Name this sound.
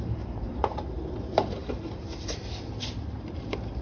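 headlight parts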